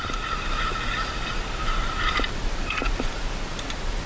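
Fishing reel whining steadily on a bent rod as a hooked kingfish is fought, stopping abruptly about two and a half seconds in. A few light knocks follow, over low wind and water noise.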